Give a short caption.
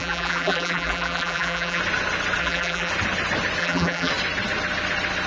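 Band sawmill machinery running steadily, a low drone under a high whine.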